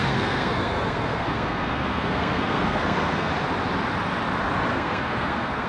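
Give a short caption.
Roundabout traffic: heavy lorries' diesel engines pulling round, with cars and tyre noise in between.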